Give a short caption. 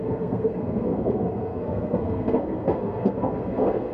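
Indian Railways ICF passenger coach rolling along, with a steady rumble and irregular clicks and clatter from the wheels over rail joints and points as the train pulls out and gathers speed.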